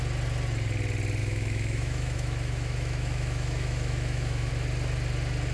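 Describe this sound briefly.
The Kohler 27 hp Command Pro V-twin engine of a Boxer 427 tracked mini skid loader running steadily. Its low note dips briefly several times as the rotating grapple's hydraulics are worked.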